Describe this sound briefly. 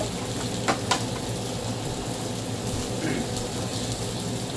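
Chicken thighs in barbecue sauce sizzling steadily on a Hamilton Beach electric indoor grill.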